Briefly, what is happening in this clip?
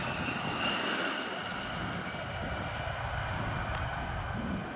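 Boeing KC-135R Stratotanker's four turbofan jet engines during a touch-and-go. A high whine falls in pitch as the jet comes in to land. Later it rises again and the sound grows louder as power comes up for the takeoff roll, all over a low jet rumble.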